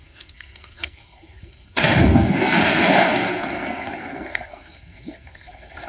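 A person jumping off a boulder into a river pool: one sudden splash about two seconds in, followed by churning water that fades away over the next two seconds.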